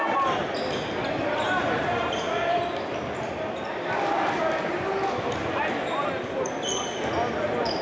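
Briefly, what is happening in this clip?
Live gym sound of a basketball game: a basketball dribbled on a hardwood court amid crowd chatter in a large, echoing hall.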